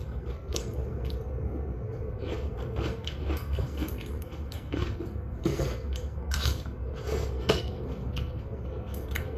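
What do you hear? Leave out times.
A person chewing and crunching kimchi, with a few sharp clicks of metal chopsticks against a steel bowl, over a steady low hum.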